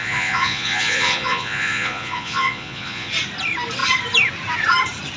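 Mixed bird calls from zoo aviaries: scattered short chirps and clucks, with a few quick falling whistles from about three to four seconds in.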